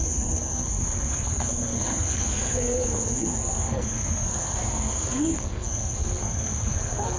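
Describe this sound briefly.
Steady high-pitched insect trill.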